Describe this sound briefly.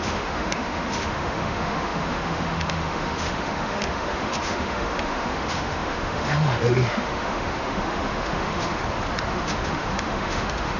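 Repeated sharp scrapes of a knife struck down a magnesium ferro rod to throw sparks onto lichen and lint tinder, about a dozen strikes at uneven intervals, over the steady rush of a nearby river.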